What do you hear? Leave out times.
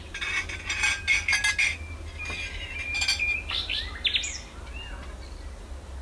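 Songbirds chirping and singing in several bursts of quick, high calls, over a steady low rumble.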